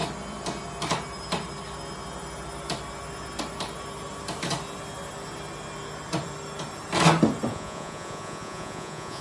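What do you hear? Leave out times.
Scattered knocks and light claw clicks from a cat leaping at and clambering on a wooden fireplace mantel, over a faint steady hum.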